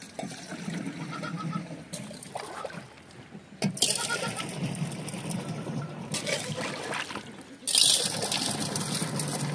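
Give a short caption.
Goats bleating now and then.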